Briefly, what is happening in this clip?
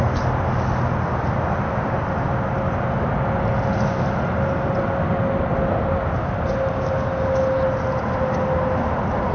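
A steady low rumble of engine or traffic noise.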